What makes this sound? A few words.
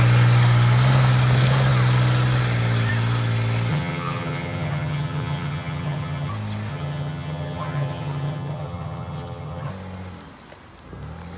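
4x4 engine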